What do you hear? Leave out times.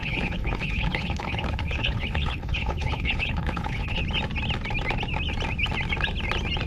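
A flock of young chicks peeping continuously, many short high chirps overlapping into a steady chorus.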